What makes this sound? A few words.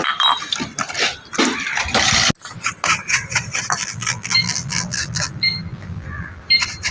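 scrubbing brush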